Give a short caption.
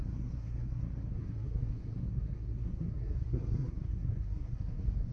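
Motorcycle engine running steadily while riding, a low drone with road rumble and some pitch changes as it speeds up and slows.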